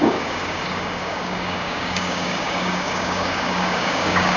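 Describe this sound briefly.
Approaching Class 158 diesel multiple unit.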